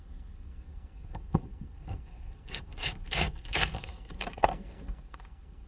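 Scraping and clacking of hand tools being handled, a cluster of short scrapes and knocks between about three and five seconds in.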